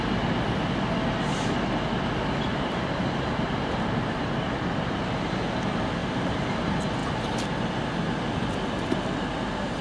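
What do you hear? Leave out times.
Class 66 diesel locomotive's two-stroke V12 engine running steadily as it hauls a train slowly past over the tracks, with a few sharp clicks along the way.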